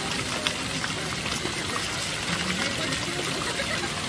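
Thin fountain jets of water falling and splashing steadily into a pool, a continuous patter of small splashes.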